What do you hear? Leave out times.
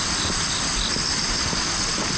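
Steady chorus of crickets and other autumn insects trilling, with an uneven low rumble of wind and movement underneath and a few light ticks.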